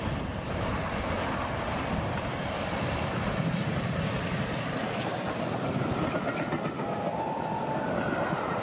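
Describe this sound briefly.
A steam-hauled passenger train led by LNER A4 Pacific 60019 Bittern passes close by at speed, its coaches clattering over the rail joints.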